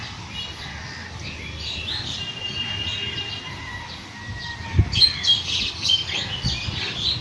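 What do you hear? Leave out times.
Birds chirping and trilling around a pond.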